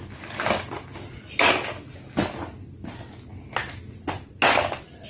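Clear plastic packaging crinkling in several short, irregular bursts as a toy dump truck is pushed and handled on top of it.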